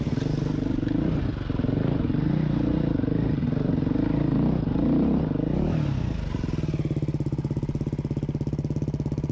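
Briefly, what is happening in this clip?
Off-road vehicle engine running under load on a rough trail, its pitch rising and falling repeatedly with the throttle.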